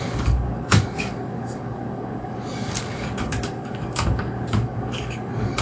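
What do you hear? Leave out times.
Clicky blue-switch mechanical keyboard keys being pressed in irregular, scattered clusters of sharp clicks, with short gaps between.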